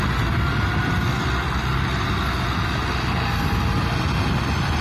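Kubota M6040SU tractor's diesel engine running steadily as the tractor drives through deep paddy mud.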